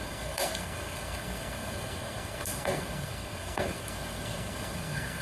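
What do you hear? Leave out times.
Knife chopping into a plucked duck carcass.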